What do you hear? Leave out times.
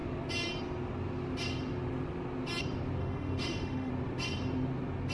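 Elevator car travelling.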